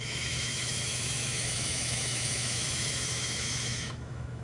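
Sub-ohm vape tank on a 40-watt box mod turned all the way up, hissing steadily as its coil fires through a long draw of about four seconds, then cutting off suddenly when the draw ends.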